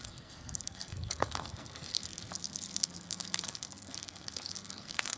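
Hands squeezing and rubbing a wet, soapy horse tail: faint wet squelching and the fine crackle of shampoo foam. A bird chirps faintly near the end.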